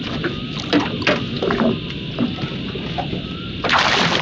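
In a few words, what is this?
splashing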